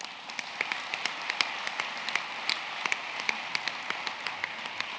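Audience applauding: many people clapping at once, breaking out suddenly and holding steady.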